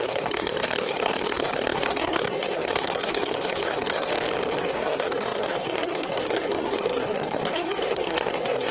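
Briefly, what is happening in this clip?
Steady rush of wind over the microphone of a bike-mounted camera on a fast road-bike descent, loud and unbroken.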